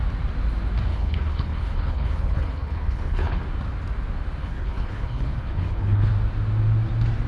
空軍一村, Hsinchu City - small Park
in the small Park, Childrens play area, small basketball court, Binaural recordings, Sony PCM D100+ Soundman OKM II